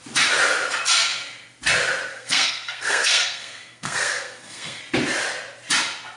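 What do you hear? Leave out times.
A woman breathing hard in a quick, regular rhythm while rowing, with knocks of PowerBlock adjustable dumbbells set down on the floor mat.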